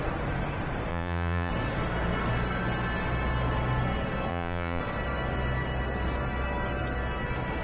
Arrondissement, Lyon, France - Carillon de l'hôtel de ville
Carillon 65 cloches -Place des Terreaux à Lyon - Zoom H6 micros incorporés X/Y